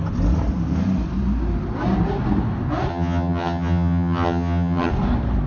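A car engine running steadily with a low rumble, with people talking over it from about one and a half seconds in.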